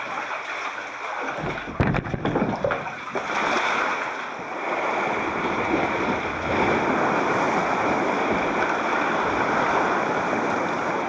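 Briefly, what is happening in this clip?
Sea water splashing and rushing around a Perception Scooter kayak as it is paddled along a rocky shore, heard through a camcorder's waterproof housing.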